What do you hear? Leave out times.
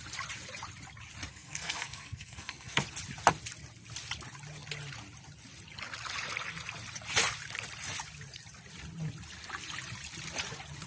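Water trickling and dripping off a fishing net as it is worked out of the river at the boat's side.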